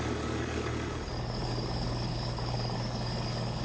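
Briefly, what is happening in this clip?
Steady motor and rotor noise of an aircraft heard from on board: a constant low hum with a thin high whine.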